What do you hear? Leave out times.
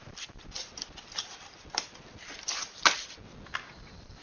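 Scissors snipping through paper templates, with paper crinkling between the cuts: a run of irregular short snips.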